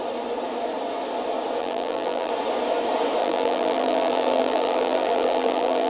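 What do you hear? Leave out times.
Steady hiss-like noise from a television's speaker playing back an old camcorder tape, growing slowly louder through the stretch.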